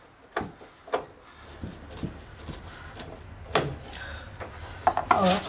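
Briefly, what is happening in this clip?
Screwdriver working the mounting screws of a switch in a metal electrical box: a few separate sharp metal clicks.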